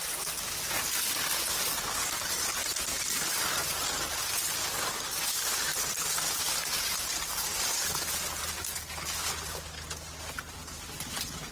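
Footsteps and bodies pushing through dry palmetto fronds and leaf litter: a continuous crackling rustle with scattered crunches, a little quieter near the end.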